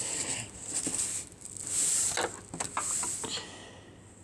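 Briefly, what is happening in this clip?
Plastic LEGO minifigures and a toy horse handled on a plastic baseplate: soft scuffing and rustling with a few light plastic clicks and taps.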